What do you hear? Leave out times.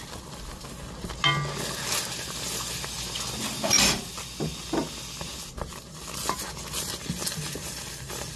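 Wooden spoon stirring a boiling cream sauce in a pan as a stick of butter melts in, over a faint bubbling. The spoon gives a few light knocks and scrapes against the pan.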